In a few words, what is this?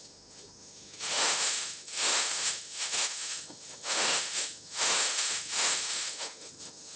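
leaves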